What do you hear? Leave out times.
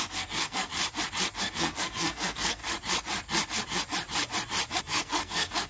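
Hand saw cutting through wood in quick, even back-and-forth strokes.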